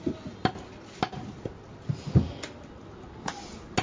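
Large butcher's knife chopping goat leg meat against a wooden log chopping block: about nine sharp knocks at uneven spacing, the loudest about two and a half seconds in.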